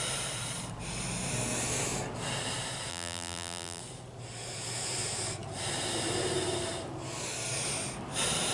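A person blowing on freshly sprayed paint to help it dry: about seven long puffs in a row, each broken by a short pause for breath.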